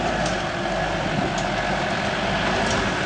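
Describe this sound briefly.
Mitsubishi Pajero 4x4's engine running steadily as the vehicle crawls over a rocky trail, growing gradually louder as it comes closer.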